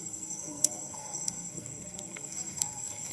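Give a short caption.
Insects buzzing with a steady high-pitched drone, with a few sharp clicks standing out above it.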